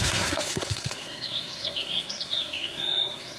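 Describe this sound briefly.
A few sharp knocks.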